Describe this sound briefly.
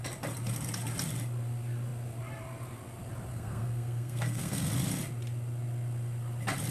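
Industrial sewing machine topstitching.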